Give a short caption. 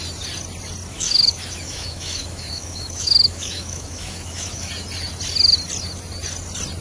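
Insects chirping densely and high.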